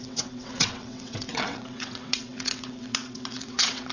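Anti-static plastic bag snipped open with small cutters and handled: irregular sharp clicks and crinkles, over a steady low hum.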